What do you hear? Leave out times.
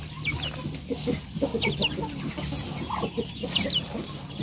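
Chickens clucking on and off, mixed with many short high peeps from Muscovy ducklings foraging in mud.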